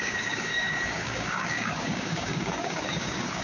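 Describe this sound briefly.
Mil Mi-8-family military transport helicopter landing close by: steady turbine and rotor noise with a thin high whine.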